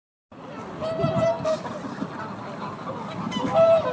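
Flock of waterfowl on a lake honking: geese and swans calling, with a few short held honks among the chatter. The calls begin after a brief silence about half a second in.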